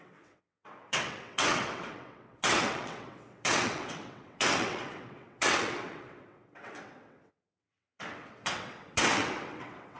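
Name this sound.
hammer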